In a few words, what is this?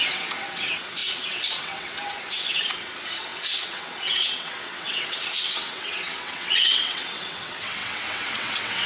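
fruit peeling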